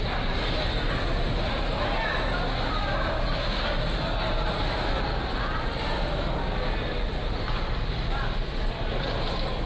Magong City, Penghu County - in the fish market
in the fish market
Magong City, Penghu County, Taiwan